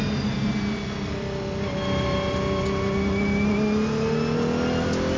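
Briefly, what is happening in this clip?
Apollo Intensa Emozione's naturally aspirated V12, heard from inside the cabin at speed on track.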